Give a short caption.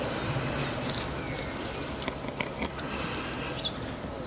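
Alpacas humming.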